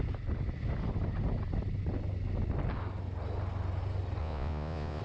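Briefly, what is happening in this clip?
Motorcycle running steadily under way, a constant low engine drone with wind noise over it.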